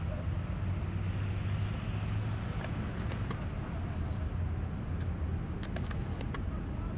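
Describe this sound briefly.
Twin 225 hp outboard motors on a Coast Guard response boat idling at low speed, a steady low rumble throughout.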